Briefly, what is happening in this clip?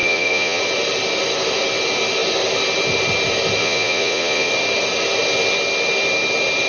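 Electric air blower running steadily with a high whine, forcing air through a hose into an inflatable culvert plug that is nearly at full pressure.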